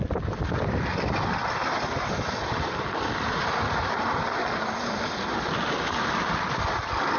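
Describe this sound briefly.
Modified Power Wheels ride-on toy car driving and skidding on loose dirt and gravel: its plastic wheels scrabble and crunch while its electric motor runs.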